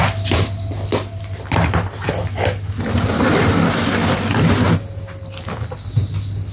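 Knife cutting a tomato held in the hand: about six sharp clicks in the first three seconds, then a softer rustling scrape.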